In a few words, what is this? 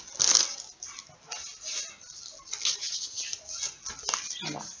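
budgerigar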